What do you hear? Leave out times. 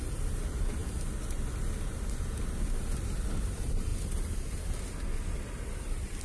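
Steady low rumble of a car driving over an unpaved dirt road, heard from inside the cabin: engine and tyre noise, with a few light knocks from the rough ground.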